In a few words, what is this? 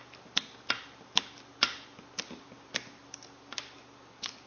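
hobby knife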